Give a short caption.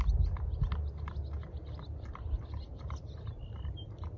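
Hooves of a walking horse on a paved lane, a series of light irregular clicks.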